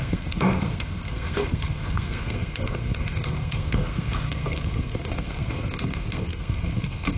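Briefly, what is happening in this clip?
Small wood fire in a sheet-metal backpacking tent stove, burning with the door open and drafting well: faint, irregular crackling with scattered sharp pops over a low steady rumble.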